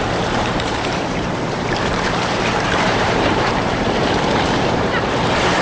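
Steady wash of sea surf against jetty rocks, with wind on the microphone.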